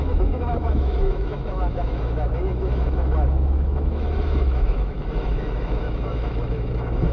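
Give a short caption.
Car engine and road noise heard inside the cabin: quieter while the car waits.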